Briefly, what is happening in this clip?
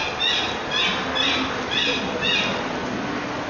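Short, high chirping animal calls.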